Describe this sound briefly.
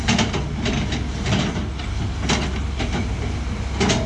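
Sany SY215C excavator's diesel engine running steadily under load, with frequent clanks, knocks and scrapes as its bucket works soil and stones on the slope.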